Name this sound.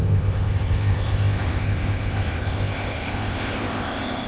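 engine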